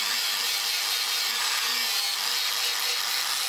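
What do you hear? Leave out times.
Handheld angle grinders with abrasive discs grinding the flat of a leaf-spring steel cleaver blade. A steady motor whine runs under the hiss of the disc on the steel, and its tone shifts a few times.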